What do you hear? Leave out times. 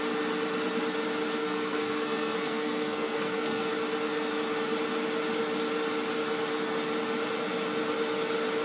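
Metal lathe turning a chrome-plated steel bar, its carbide insert taking a roughing cut under flood coolant: a steady machine hum with two steady tones and the noise of the cut.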